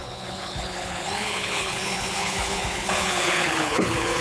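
Small quadcopter drone's propellers whining as it comes down to land, the pitch wavering and the sound growing louder as it nears. About four seconds in there is one sharp knock as it touches the ground.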